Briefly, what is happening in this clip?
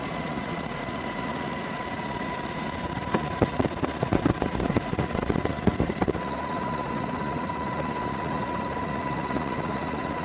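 Helicopter cabin noise.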